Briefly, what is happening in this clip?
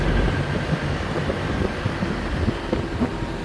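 Car driving along a rough, cracked road: a low rumble of engine and tyres, with many small knocks and rattles from the uneven surface.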